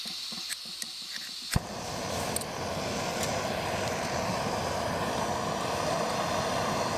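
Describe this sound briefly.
Backpacking canister gas stove.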